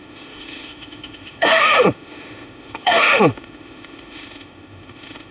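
A person coughing twice, about a second and a half apart, each cough short and loud.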